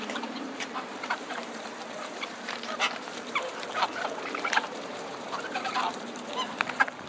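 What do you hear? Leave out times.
A feeding flock of greylag geese calling: many short honks and cackles, overlapping and spread through the whole stretch.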